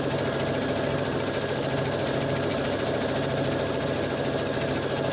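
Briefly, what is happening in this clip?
Domestic sewing machine running at a steady speed, stitching a set stitch pattern through water-soluble film, with a fast, even chatter of needle strokes over its motor hum.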